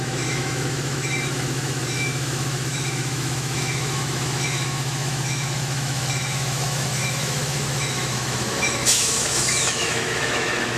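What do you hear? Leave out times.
Metra EMD F40PH diesel locomotive passing with its engine running steadily and its bell dinging at an even beat.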